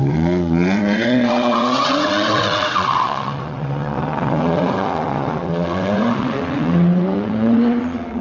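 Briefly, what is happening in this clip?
Car accelerating hard away.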